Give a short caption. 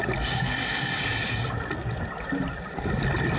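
Scuba diver breathing through a regulator underwater, heard through the camera housing. A hiss on each inhale alternates with a low bubbling rumble of exhaust bubbles on each exhale, in a slow, uneven rhythm.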